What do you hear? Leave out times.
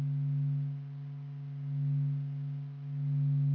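The sun's vibrations turned into sound, presented as the sound of the sun.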